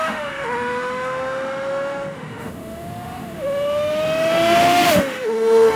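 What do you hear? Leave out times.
Lotus Evora's V6 through its sports exhaust, played back sped up so it sounds high and thin: the car accelerates hard through a run of upshifts, each rising note dropping back at the shift, fading as it pulls away.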